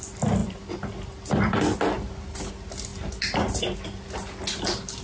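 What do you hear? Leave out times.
Close-up eating sounds of two people eating with their hands: irregular chewing, lip-smacking and crisp crunches, with small clicks of fingers and food against the plates.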